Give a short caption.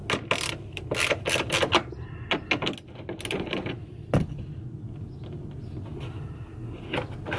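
Socket ratchet clicking in quick bursts as bolts are backed out of the van's floor platform.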